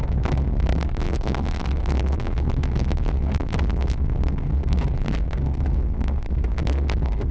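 Loud steady wind rumble on the camera's microphone while riding a cyclocross bike over a rough dirt course, with a fast irregular rattle of clicks and knocks from the bike and camera jolting over the bumps.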